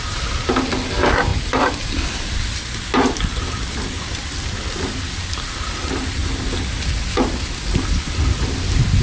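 Diced fatty ham sizzling as it fries and renders its fat on a hot grill surface, with a plastic spatula scraping and stirring it a few times.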